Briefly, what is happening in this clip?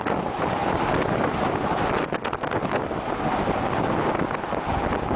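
Strong storm wind rushing and buffeting the microphone, with heavy seas and spray washing over the deck of a very large crude carrier. A steady, loud rush, broken by short, harder gusts now and then.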